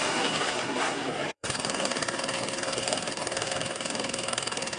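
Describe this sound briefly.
Hydraulic breaker on a Brokk 800 demolition robot hammering continuously at the mouth of a steel ladle, knocking built-up slag off the hot lip.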